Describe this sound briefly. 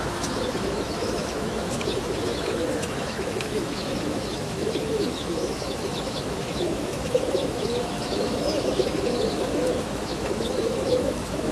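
Many racing pigeons cooing together in the crates of a pigeon transporter truck, overlapping coos without a break. Short, high chirps of small birds sound now and then above them.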